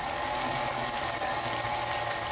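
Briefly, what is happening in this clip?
KitchenAid stand mixer running at a steady speed, its motor giving a constant whine as the flat beater turns through a bowl of mashed potatoes.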